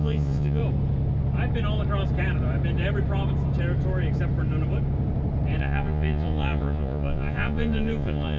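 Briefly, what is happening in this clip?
Steady low drone of a semi truck's diesel engine and road noise heard inside the cab at highway cruising speed.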